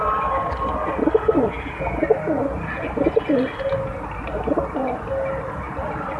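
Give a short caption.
Rock pigeons cooing.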